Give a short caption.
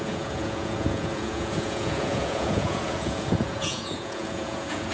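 Metal lathe running while the tool cuts the thread on a truck wheel stud.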